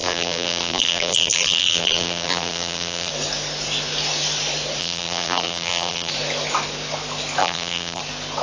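African elephants drinking at a waterhole: water splashing and dripping from their trunks, loudest in a cluster of splashes between one and two seconds in, over a steady low electrical hum and hiss.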